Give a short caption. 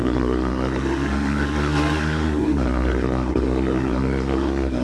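Bajaj Rouser 200NS single-cylinder engine running loud through a Villain aftermarket muffler while riding. Its pitch climbs and drops back several times as the throttle is worked.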